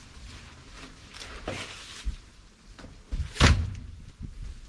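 Old papers being handled and shuffled on a wooden table: a brief rustle and scattered light knocks, with one louder thump about three and a half seconds in.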